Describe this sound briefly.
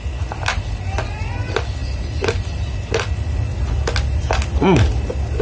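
Raw red rice grains crunching between the teeth as they are chewed.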